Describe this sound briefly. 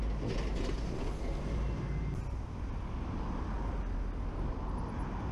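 Steady city road traffic heard from a moving bicycle, with cars and buses passing close by and a heavy low rumble throughout.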